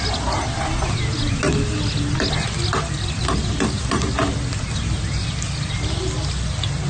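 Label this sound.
frying pan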